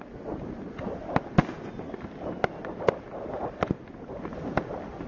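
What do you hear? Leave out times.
Many fireworks going off at once.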